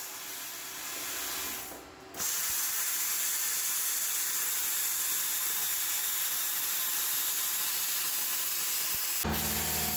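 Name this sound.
cut-off tool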